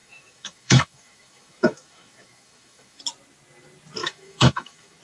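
A few sharp clicks of a computer mouse, the loudest about a second in, another just under a second later and one more near the end, with fainter clicks between.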